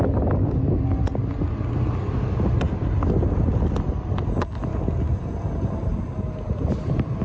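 Interior of a 2018 New Flyer XDE60 diesel-electric hybrid articulated bus under way: a steady low rumble from the drivetrain and road, with scattered sharp rattles and clicks from the cabin. A faint steady whine joins about two-thirds of the way through.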